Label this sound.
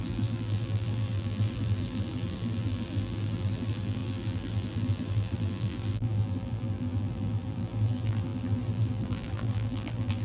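boiling liquid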